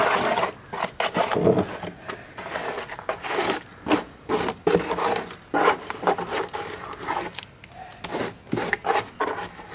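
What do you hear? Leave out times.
Wet red soil being scraped and tipped out of a plastic crate into a plastic tub: a run of irregular scrapes, rubs and soft knocks of plastic and mud.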